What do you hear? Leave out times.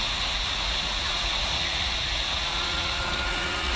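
Aprilia RS with a Minarelli AM6 two-stroke engine fitted with an 86 cc aluminium top end, ridden at speed.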